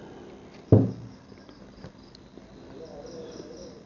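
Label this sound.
thump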